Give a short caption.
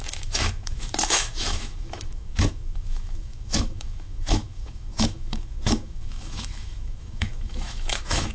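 Thick slime being kneaded, folded and stretched by hand as two colours are mixed together, giving a dense run of small crackles, pops and tearing sounds as it pulls apart.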